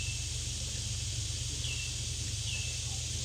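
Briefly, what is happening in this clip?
Steady high-pitched insect chorus.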